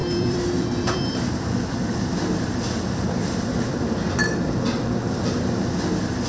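Steady roar of a Chinese-restaurant wok burner at full flame while fried rice is cooked, with a few sharp metal clinks, about a second in and again past the middle.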